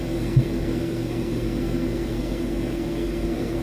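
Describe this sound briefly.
Room tone in a pause: a steady low hum with a few fixed pitches and faint hiss.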